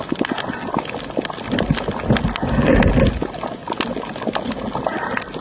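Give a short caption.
Reef heard underwater: a steady crackle of many sharp clicks, typical of snapping shrimp on a coral reef.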